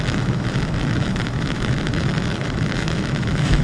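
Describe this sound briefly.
Bunsen burner flame running with a steady low rushing noise.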